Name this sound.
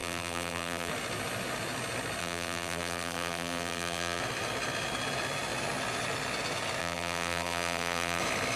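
car polisher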